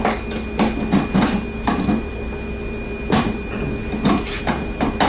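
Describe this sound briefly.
Scattered metallic clicks and clinks of a 6 mm hex wrench working the two mounting bolts inside a motorcycle saddlebag.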